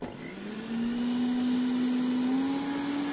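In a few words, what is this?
mixer grinder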